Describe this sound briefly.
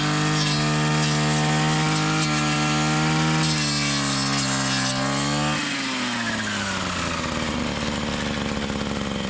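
Petrol brush cutter (strimmer) fitted with a three-tooth cutting blade, its engine running loud and high while cutting dry weeds.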